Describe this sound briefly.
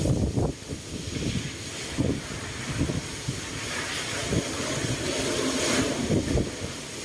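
Steady mechanical rumble and hiss, broken by frequent irregular low knocks and thumps.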